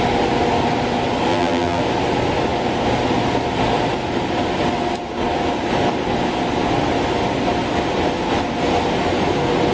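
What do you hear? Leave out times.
Stainless-steel conveyor-belt microwave sterilizing machine running: a steady drone with a few constant hum tones.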